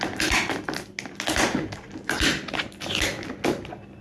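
Fingers picking and scratching at the sealing strip on the lid of a chocolate tub, giving irregular crackles, clicks and scrapes. The seal is stuck and the lid won't come open.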